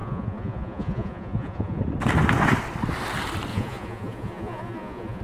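A person jumping off the side of a sailboat into the sea: one loud splash about two seconds in, over steady wind noise on the microphone.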